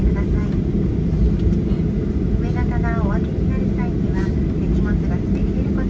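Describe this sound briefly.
Steady low rumble inside a jet airliner's cabin as it taxis with its engines at idle after landing, with faint voices coming and going over it.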